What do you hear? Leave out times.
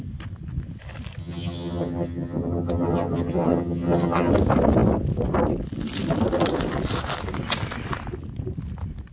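Wind buffeting the microphone outdoors.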